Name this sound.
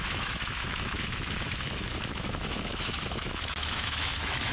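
wind noise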